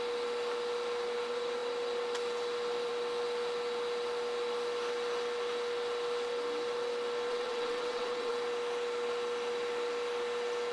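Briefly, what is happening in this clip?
A steady humming tone held at one pitch, with a faint hiss underneath.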